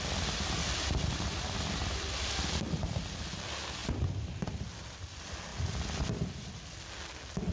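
Fireworks going off: a steady hissing crackle for about the first three seconds, then a string of separate sharp bangs from shells bursting overhead.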